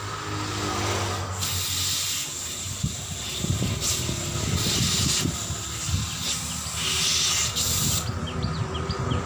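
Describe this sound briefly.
Compressed air hissing from an air-line chuck as a truck tyre on a steel rim is inflated.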